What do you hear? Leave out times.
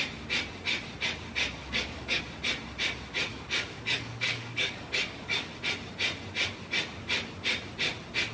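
A person doing a pranayama breathing round.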